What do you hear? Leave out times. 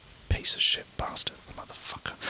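A man whispering under his breath close to the microphone, with a few soft clicks and taps in between.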